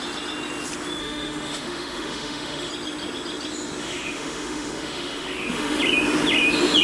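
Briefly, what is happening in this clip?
Steady loud hum of a Sony Betacam SP camcorder's tape transport (VTR), picked up by its own microphone and noisy with age.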